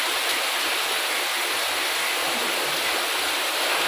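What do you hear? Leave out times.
Heavy rain falling steadily on garden plants and wet paving, an even, unbroken hiss.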